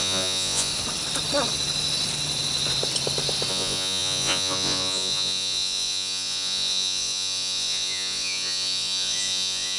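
Steady high-pitched chorus of insects buzzing, with a few faint bird chirps in the second half and some faint taps early on.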